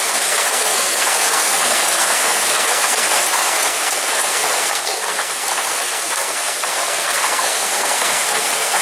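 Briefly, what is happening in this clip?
Heavy downpour.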